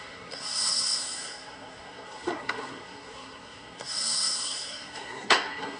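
2000 W handheld laser welder tacking aluminium: two sizzling hisses of about a second each. Between and after them come sharp metallic knocks as the aluminium bar is handled and repositioned, the second the loudest, over a low steady machine hum.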